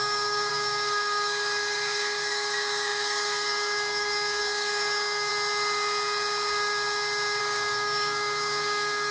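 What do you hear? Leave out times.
Router spindle on a vertical CNC running at a steady high whine as the bit carves into plywood.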